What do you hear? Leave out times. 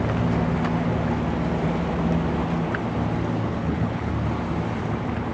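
Motorboat engines droning steadily as the boats pull away across the water, over a steady noisy hiss.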